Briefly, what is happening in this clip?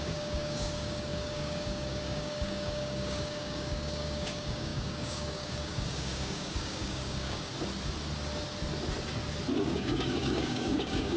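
Steady rushing roar of a restaurant wok burner with the noodles sizzling in the wok.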